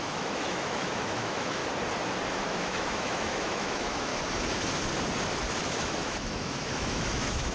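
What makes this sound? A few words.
river rapids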